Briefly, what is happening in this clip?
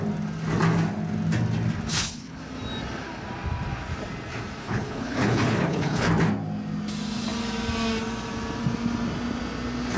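LiuGong wheel loader's diesel engine running under load while its bucket works at a buried rock in hard, dry ground, with several short, loud knocks and scrapes over the engine.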